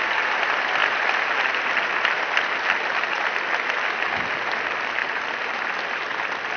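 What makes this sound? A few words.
applause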